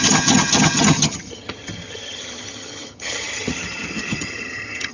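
Starter cranking the engine of a 1980 Ford F-150 that has sat for a week, with an even rhythm of about six turns a second for roughly a second. The cranking stops, leaving a low, quiet stretch until the truck begins to fire near the end.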